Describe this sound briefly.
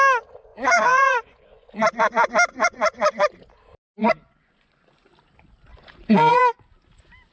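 Goose honking.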